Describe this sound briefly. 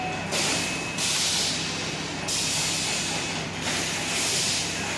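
Bottling-line machinery running: a steady hum and a thin high whine.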